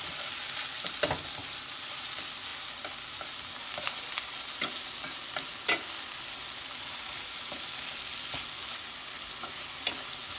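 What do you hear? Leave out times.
Sliced zucchini and onion sizzling in a hot stainless steel frying pan, a steady hiss, with scattered sharp clicks and scrapes as they are stirred against the pan.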